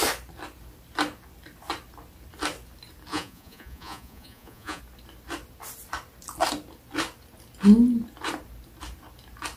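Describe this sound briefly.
Close-miked chewing and biting of food, with many small crisp crunches at an irregular pace.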